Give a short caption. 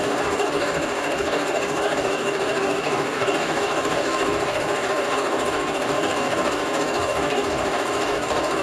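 Household electric sewing machine stitching a seam.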